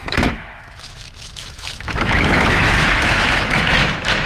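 Whiting roll-up door on a truck box, opened with a couple of sharp clunks from its latch near the start, then rolled up overhead with a long rattling rumble from about two seconds in.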